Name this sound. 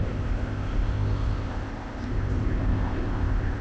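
road traffic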